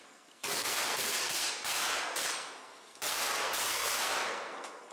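Aerial fireworks exploding: a quick run of about six loud bangs beginning about half a second in, each with a fading tail. The last, a little after three seconds, has the longest tail.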